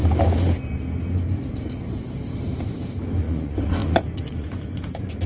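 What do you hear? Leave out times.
Small metal parts being handled: light clicks and rustling as a nut and wire ring terminal are fitted by hand onto a bolt on a copper strip.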